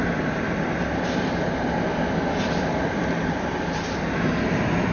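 Chevrolet Silverado idling with its heater fan blowing to defrost frosted windows: a steady rushing noise over a low engine hum.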